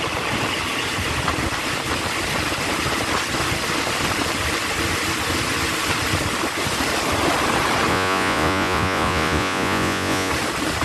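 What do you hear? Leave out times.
Ordinary passenger train 255 running steadily along the track, with a continuous rumble of wheels and carriages and rushing wind at the open window.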